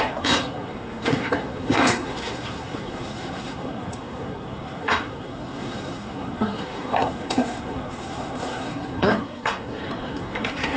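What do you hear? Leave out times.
Kitchen handling noises: scattered sharp clicks and knocks and brief rustles.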